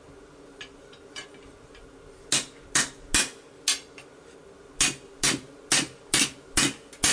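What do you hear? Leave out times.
Hand hammer forging a red-hot lawnmower blade on an anvil into a bowie knife.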